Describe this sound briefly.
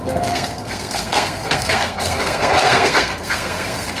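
A package being handled and torn open by hand.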